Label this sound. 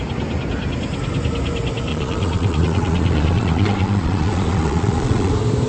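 fire engine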